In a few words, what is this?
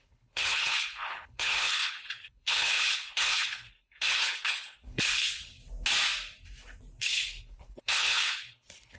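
metal parts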